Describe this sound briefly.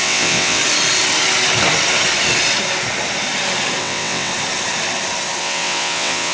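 Roomba robot vacuum cleaner running: a steady whirr of its vacuum motor and brushes, with a thin steady whine through it.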